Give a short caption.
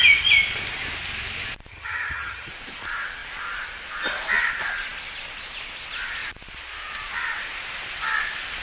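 Outdoor ambience with birds calling.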